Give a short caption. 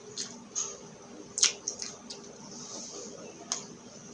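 Close-up chewing of crispy fried egg chicharon chips: irregular sharp crunches and mouth clicks, about a dozen, unevenly spaced.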